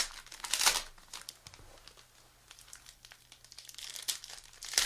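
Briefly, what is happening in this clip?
Foil trading-card pack wrappers crinkling and tearing open, one pack after another.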